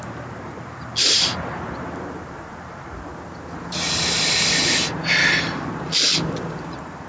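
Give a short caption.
A man breathing sharply through his nose: two short, loud snorts, with a longer breathy rush between them.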